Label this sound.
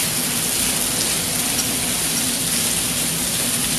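ambient noise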